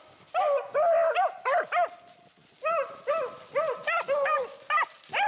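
A pack of beagles baying while trailing a rabbit's scent: quick yelps that rise and fall, several voices overlapping, and a few longer held bawls. There is a short pause about halfway through.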